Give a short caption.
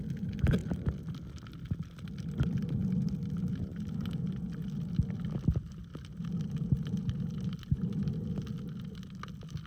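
Muffled underwater sound heard through a submerged phone's microphone.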